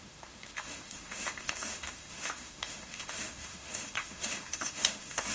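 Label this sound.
puppies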